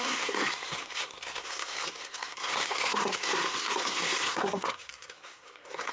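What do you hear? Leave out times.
Clear plastic bags crinkling and rustling as a hand rummages through bagged products, in irregular stretches.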